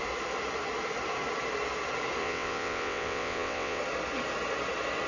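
Hair dryer blowing steadily, holding a ping-pong ball up in its air stream. A brief low bump just after the start.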